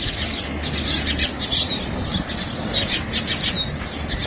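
Small birds chirping continually: many short, high chirps, a few sliding down in pitch, over a low steady background rumble.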